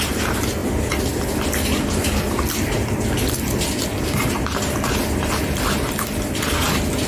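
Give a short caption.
Close-up eating sounds: wet chewing and mouth clicks, with a metal spoon scraping and tapping in a disposable bowl. A steady low hiss runs underneath.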